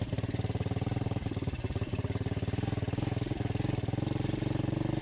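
Small single-cylinder pit bike engine running steadily as the bike is ridden at an even pace.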